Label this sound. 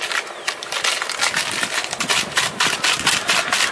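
plastic bag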